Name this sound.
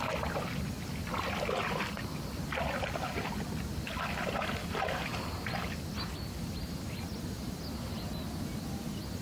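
wading water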